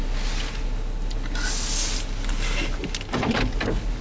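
Two brief rustling hisses, then a quick cluster of sharp clicks and knocks near the end, like something being handled inside a car's cabin.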